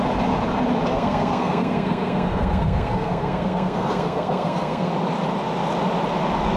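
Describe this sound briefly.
ČD Railjet passenger train hauled by a Siemens Taurus class 1216 electric locomotive running past at speed, a steady rush of wheel-on-rail noise and rumble from the passing coaches. The low rumble thins out as the last coaches go by.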